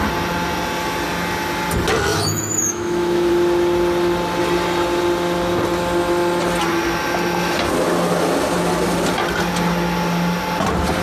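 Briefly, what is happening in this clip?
Hydraulic salt block press running: a steady hum from its hydraulic pump and motor, with a handful of sharp clunks from the press.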